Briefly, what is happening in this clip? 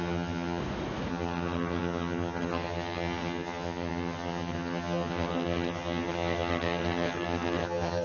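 A Rolls-Royce sedan moving slowly and pulling up, heard as a steady low rumble of engine and tyres under traffic noise.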